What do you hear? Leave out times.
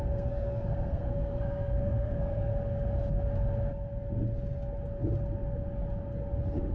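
Running noise of a JR East E257 series electric train heard from inside the passenger cabin.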